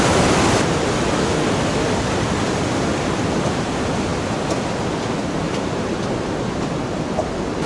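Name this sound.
river rapids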